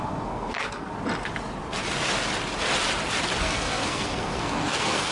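A plastic sheet rustling and crinkling as it is lifted and bundled up off outdoor pipework, with one sharp click about half a second in.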